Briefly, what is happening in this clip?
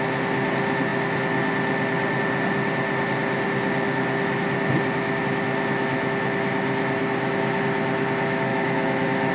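Hydraulic platform fire appliance running its boom: a steady mechanical hum and whine from the truck's engine and hydraulic drive while the boom and cage move.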